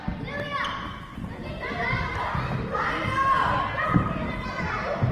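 A group of children calling out and chattering excitedly during an active game, their voices overlapping and echoing in a large gymnasium.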